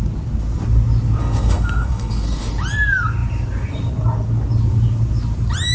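Newborn kitten crying twice, two short high-pitched mews that rise and fall, over a low steady hum.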